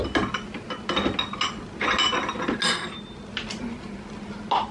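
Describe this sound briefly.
Containers and a bowl being moved about on a high shelf: irregular clinks and knocks.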